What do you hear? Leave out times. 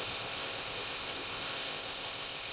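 Citizen Miyano GN3200W CNC lathe machining a metal part.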